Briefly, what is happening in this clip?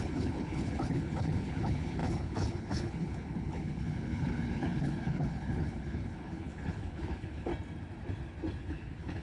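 Passenger coaches of an electric-hauled train rolling past at speed.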